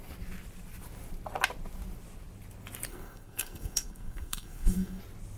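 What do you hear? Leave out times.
Small hobby tools and plastic parts being picked up and set down on a cutting mat: a scatter of sharp clicks and taps.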